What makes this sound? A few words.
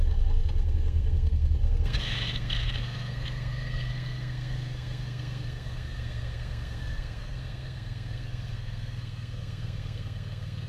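motorcycle engine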